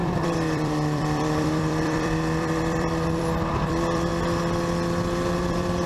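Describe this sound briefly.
Onboard sound of a Formula Vee's Volkswagen 1600 air-cooled flat-four at racing speed, with wind and road noise.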